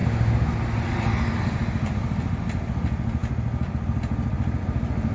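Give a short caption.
Road traffic going past: a low engine hum that rises and falls as vehicles pass.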